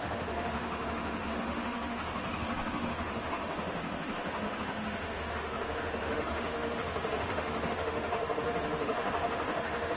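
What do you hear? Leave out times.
Helicopter sound from the Dolby Atmos demo disc, played through a Samsung Q950A Dolby Atmos soundbar and its subwoofer. The engine and rotor run steadily.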